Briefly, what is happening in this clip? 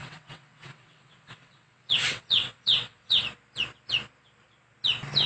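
Newly hatched chicks peeping.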